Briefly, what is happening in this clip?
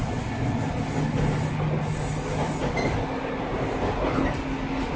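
JR 103 series 1500 subseries electric train running.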